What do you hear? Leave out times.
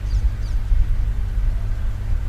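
Steady low electrical hum with a stack of evenly spaced overtones.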